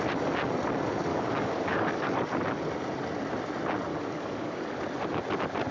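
Wind rushing over the microphone of a moving motorcycle in frequent short gusts, with the bike's running and road noise underneath.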